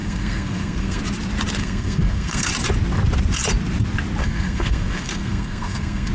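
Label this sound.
knife cutting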